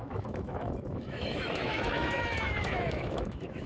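Football players shouting on the pitch, one loud drawn-out call rising and falling about a second in, over a steady low rumble of wind on the microphone.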